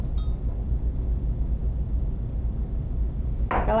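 A spoon clinks once against a glass mixing bowl of dough about half a second in, and knocks sharply against it near the end, over a steady low hum.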